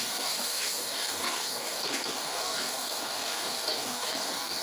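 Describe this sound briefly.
Stir-frying greens in a steel wok over a high gas flame: a steady, loud sizzle and hiss. A metal ladle clanks and scrapes against the wok.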